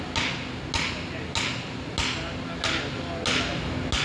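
Hand-tool blows struck at the base of a pine tree being felled: six sharp, evenly paced strikes, about one and a half a second, each with a brief ringing tail.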